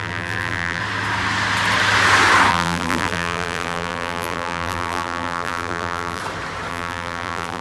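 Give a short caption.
A vehicle passing on the road alongside.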